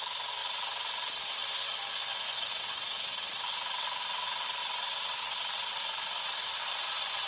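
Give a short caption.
Wasino LRS-55A lathe: two clicks.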